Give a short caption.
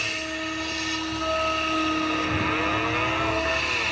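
Tracked excavator's diesel engine running under load, with a steady hydraulic whine that bends up and down in pitch as the machine swings a bucket of dirt over to a dump truck and empties it.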